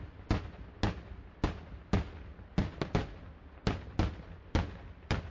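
Daytime fireworks display: aerial shells bursting high overhead in a rapid string of loud bangs, about two a second and a dozen in all, each fading quickly.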